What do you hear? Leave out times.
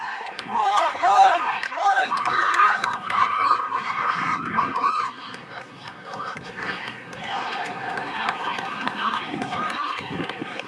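Several girls' high-pitched voices shouting and calling out across an outdoor field, overlapping, with no clear words.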